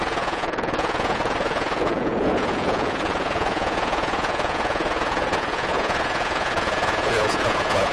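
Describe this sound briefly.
Helicopter rotor and engine noise, loud and steady, with a fast, even chop from the blades as the aircraft descends toward its landing pad.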